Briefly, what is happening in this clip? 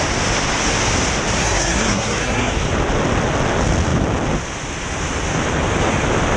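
Loud, steady rush of freefall wind buffeting a helmet-mounted camera's microphone during a skydive.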